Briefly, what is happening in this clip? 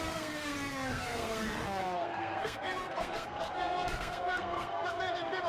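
A radio football commentator's drawn-out goal cry of "gol" for a Colo Colo goal.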